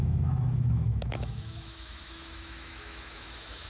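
Garden sprayer wand misting water over potted succulent seedlings: a steady hiss of spray that starts after two sharp clicks a little over a second in. A low rumble fills the first second or so.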